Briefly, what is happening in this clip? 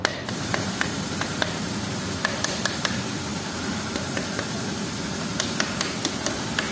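Piston of a MAN engine being tapped down through a ring compressor into its cylinder bore with the butt of a hammer handle. The taps are quick and light and come in four short groups of several taps each, with pauses between.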